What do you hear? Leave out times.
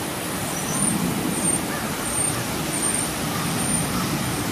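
Outdoor background noise: a steady low rumble like distant road traffic.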